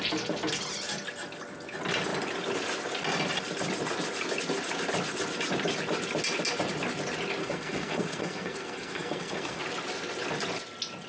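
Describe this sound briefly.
Pumped stream of cleaning solution from a hose splashing over small-engine parts in a homemade cooler parts washer, running steadily.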